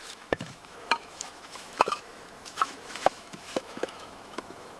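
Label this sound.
hand saw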